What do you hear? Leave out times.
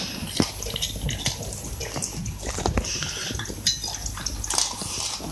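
Shiba Inu eating dog biscuits from a stainless steel bowl: wet licking and chewing, with scattered short clicks of its muzzle and teeth against the metal.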